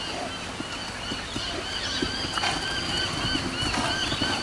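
Outdoor rural ambience: a high chirping call repeats several times a second throughout, with a louder, brief call about two and a half seconds in.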